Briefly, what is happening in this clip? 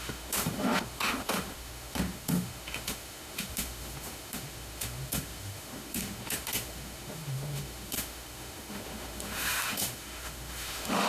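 Small neodymium magnet balls clicking and snapping together as they are pressed onto the model and pulled apart.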